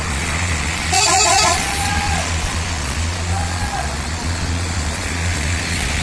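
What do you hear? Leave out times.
Scania K410iB coach's diesel engine rumbling as it pulls in and stands.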